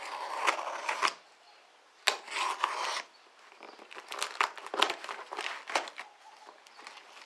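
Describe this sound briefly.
A blade slitting packing tape and cardboard on a shipping box.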